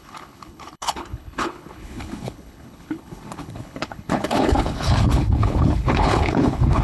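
Scattered light taps and knocks, then, about four and a half seconds in, a loud rush of wind buffeting the microphone, with a deep rumble and crackling.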